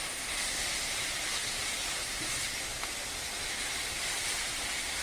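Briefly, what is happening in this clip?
Finely chopped onions sizzling in hot oil in a steel kadai, a steady frying hiss as they are stirred with a silicone spatula.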